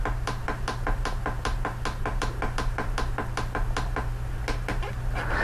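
Rapid, evenly spaced clicking of the FrSky Taranis Plus radio's plastic menu buttons, about six presses a second, stopping about four and a half seconds in: stepping through the multiprotocol module's protocol list. A faint low hum sits under the clicks.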